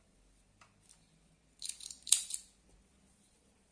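Scissors snipping sewing thread, a few quick sharp cuts about two seconds in, after a short quiet spell with faint clicks.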